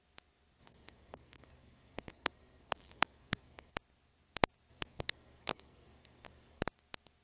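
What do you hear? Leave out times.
Irregular clicks and pops, some sharp and loud, over a faint steady hiss and low hum: the surface crackle of an old silent-film transfer.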